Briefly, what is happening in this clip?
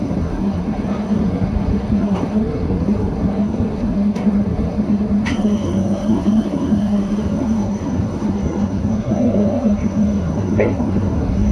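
A standing ČD class 640 RegioPanter electric multiple unit humming steadily.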